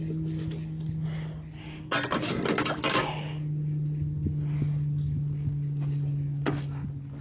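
A knife and hands clatter and click against a glass tabletop for about a second, starting about two seconds in, with one more click near the end, over a steady low hum.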